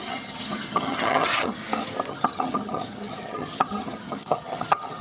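Stone roller grinding spice paste on a flat grinding stone (shil-nora): a rough stone-on-stone scrape for the first second and a half, then repeated sharp clacks and scrapes as the roller is rocked and pushed over the slab.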